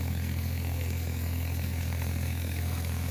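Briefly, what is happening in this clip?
Engine running steadily with a low, even hum, driving the alternator that powers the borewell pump.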